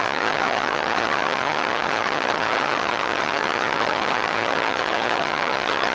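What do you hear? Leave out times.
Creek flowing: a steady, even rush of running water with no breaks or separate events.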